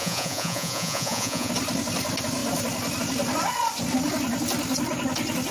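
Laccha paratha frying in oil on a non-stick tawa over a gas stove, pressed and pushed around with a wooden spatula. A steady low rumbling frying noise runs under scattered light clicks of the spatula.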